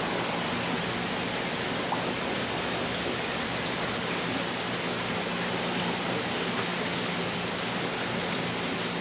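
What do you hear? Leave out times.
Steady splashing hiss of water bubbling and pouring into a seawater fish holding tank, with a faint low hum under it.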